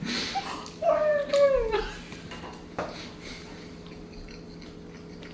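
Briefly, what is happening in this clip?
Two people chewing mouthfuls of marshmallows fast, with breathing through the nose and muffled, stifled laughter and hums through full mouths. The sounds come in irregular bursts.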